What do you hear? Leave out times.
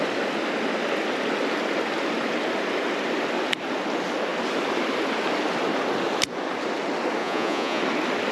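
Mountain stream rushing steadily over rocks, a constant water noise, with a handful of sharp clicks scattered through it.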